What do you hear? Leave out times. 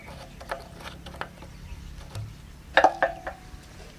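Plastic priming cap being unscrewed by hand from the pump casing of a petrol-engine irrigation water pump, with light rubbing and small clicks, to open the port for priming the pump with water.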